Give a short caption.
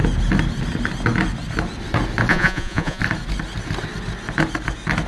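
Irregular light clicks and scrapes as a 3D pen's nozzle lays molten filament along a ridged plastic panel, over a low steady hum.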